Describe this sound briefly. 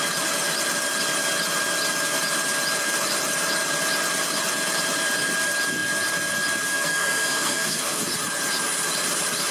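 Small intermeshing twin-rotor helicopter running on the pad with its rotors turning: a steady engine whine with a rushing noise.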